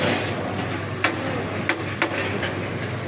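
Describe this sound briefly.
Metal spatula and slotted skimmer clinking against a large steel frying pan (karahi) as masala-coated fish is stirred while it deep-fries, with a steady sizzle of hot oil under about half a dozen sharp metal clinks.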